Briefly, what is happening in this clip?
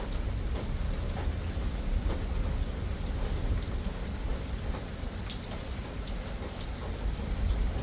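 Steady rain falling on pavement and foliage.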